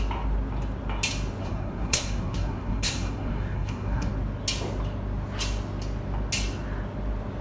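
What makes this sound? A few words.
thurible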